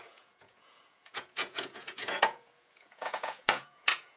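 Aluminium hard-drive sleds of a 2009 Mac Pro sliding out of their drive bays: several bursts of metal scraping and rattling clicks, a cluster about one and a half seconds in and more near the end.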